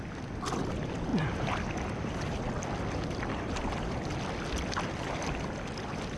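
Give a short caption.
Seawater splashing and sloshing around a head-mounted action camera at water level, with wind rumbling on its microphone.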